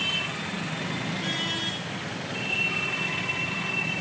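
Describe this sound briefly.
Dense road traffic with engines running and horns honking again and again.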